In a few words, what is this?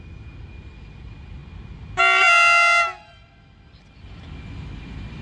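freight train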